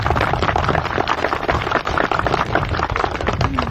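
Audience applauding, a dense patter of many hands clapping, with a low rumble underneath.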